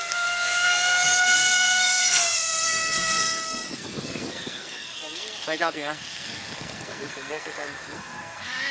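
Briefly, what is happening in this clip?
Modified O.S. .28 nitro engine in an RC car screaming at full throttle on two passes. On each pass the pitch climbs steadily, steps down a little and holds.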